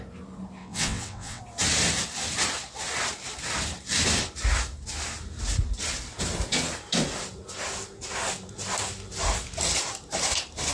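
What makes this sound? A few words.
handling noise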